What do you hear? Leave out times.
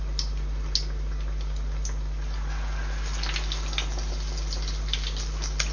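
Chicken thigh pieces in a flour-and-egg coating deep-frying in oil, crackling with many small pops.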